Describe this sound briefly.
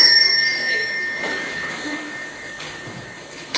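Telephone ringing.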